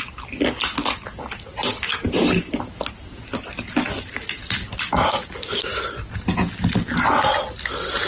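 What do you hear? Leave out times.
A person chewing and biting mouthfuls of chicken curry and rice close to the microphone, with many short crunches and wet mouth clicks.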